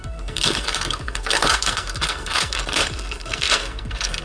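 Thin clear plastic shrink wrap being peeled and crumpled off a plastic toy cup: a run of sharp crinkling rustles, loudest about one and a half and three seconds in.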